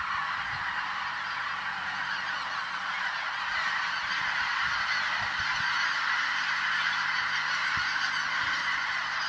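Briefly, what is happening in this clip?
A huge flock of geese and cranes in flight calling all at once: a dense, unbroken din of honking that holds steady throughout.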